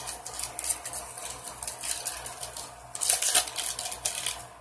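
Foil wrapper of a 2006 Bowman football card pack crinkling and tearing as hands open it, with a louder crackle about three seconds in.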